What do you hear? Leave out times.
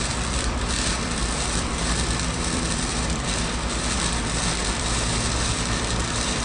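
Wire-feed (MIG) welder arcing on a steel exhaust pipe with a steady crackling sizzle, in two runs.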